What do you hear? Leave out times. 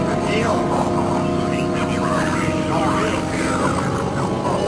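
Dense layered experimental drone mix: several steady tones held together, under a stream of short swooping pitch sweeps that rise and fall.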